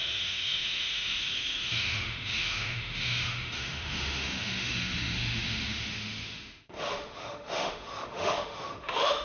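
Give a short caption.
An angle grinder with a sanding disc sands a wooden machete handle with a steady hiss.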